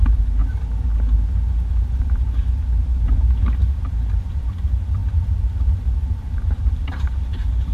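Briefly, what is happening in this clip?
1991 Isuzu Trooper driving on a dirt two-track, heard from inside the cabin: a steady low engine and road rumble with occasional light clicks and knocks.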